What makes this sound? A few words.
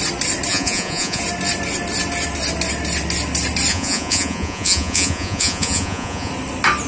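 scraping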